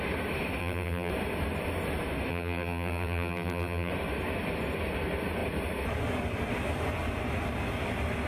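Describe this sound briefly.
A large military cargo jet running on the ground, a steady, even roar.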